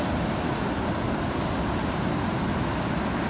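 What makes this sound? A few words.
wind and surf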